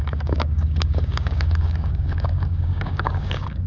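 Irregular clicks and knocks of metal-detecting gear being handled, over a steady low rumble on the microphone.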